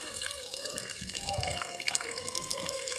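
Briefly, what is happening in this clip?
A thin stream of water from a mini battery-powered pump's outlet pipe pouring and splashing steadily into a muddy puddle below, with many small irregular splashes.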